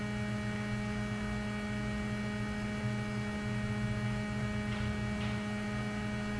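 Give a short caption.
Steady electrical mains hum: a low buzz with a stack of steady higher overtones, unchanging in level.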